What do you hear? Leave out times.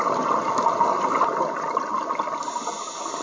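Underwater sound of a scuba diver breathing on a regulator.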